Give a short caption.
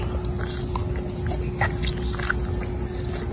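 Spoon and fork clicking and scraping against ceramic plates during eating, a dozen or so short irregular clicks, over a steady high insect drone.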